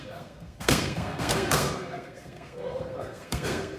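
Boxing gloves punching focus mitts held by a trainer: four sharp slaps. The first comes about a second in, two more follow close together, and one comes near the end.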